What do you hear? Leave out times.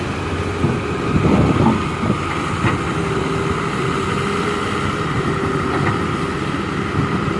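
Diesel engines of heavy earthmoving machines, a hydraulic excavator and dump trucks, running steadily with a constant hum.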